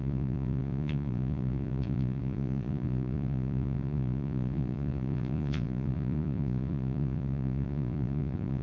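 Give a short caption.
Steady cabin noise of a Boeing 787-9 airliner in flight, heard from a window seat over the wing: a deep, even rumble of engines and airflow.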